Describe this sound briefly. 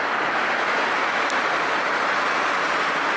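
Steady city traffic on a multi-lane boulevard.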